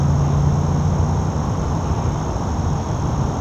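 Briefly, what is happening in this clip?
Crickets chirring steadily in woodland.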